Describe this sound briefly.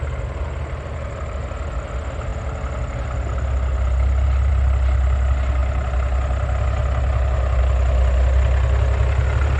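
Diesel engine of a Kenworth car-carrier semi truck running as the truck drives slowly up and draws near, growing steadily louder.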